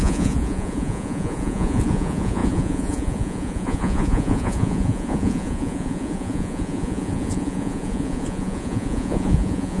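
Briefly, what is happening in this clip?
Road noise inside a car cruising on a highway.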